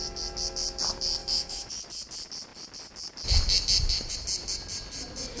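A cricket chirping steadily, about five high-pitched chirps a second, with a low rumble about halfway through.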